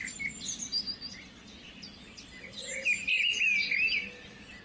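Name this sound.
bird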